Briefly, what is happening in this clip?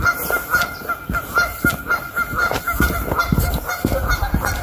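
A bird calling in a rapid run of short repeated notes on one pitch, over footsteps on a trail.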